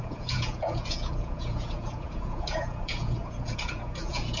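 Light, irregular crackling ticks of dry seasoning being rubbed and crumbled between fingers over a crockpot, over a low steady hum.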